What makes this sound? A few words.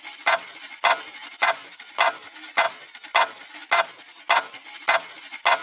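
clock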